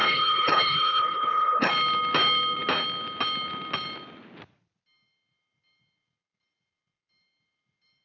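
A fire alarm bell struck in rounds of five, each stroke ringing on, about half a second apart: the last two strokes of one round, a short pause, then a full round of five. This is the show's five-bell signal for a five-alarm fire. It ends abruptly just under five seconds in, and near silence follows.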